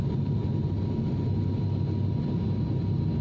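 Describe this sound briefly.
Cabin drone of a turboprop airliner in flight: a steady low hum from the engines and propellers with a thin, constant high whine.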